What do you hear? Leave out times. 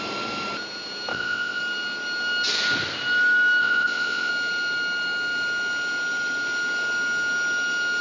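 Forging-shop machinery running.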